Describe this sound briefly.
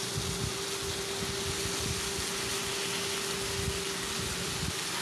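Chicken pieces sizzling in hot masala in a stainless steel kadai, with a steel ladle stirring, scraping and knocking against the pan a few times.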